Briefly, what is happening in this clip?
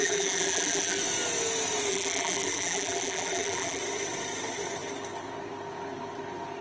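Beko WM5100S washing machine.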